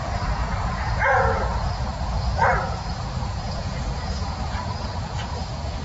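Border collie barking twice, two short barks about a second apart, over a steady background drone of crickets.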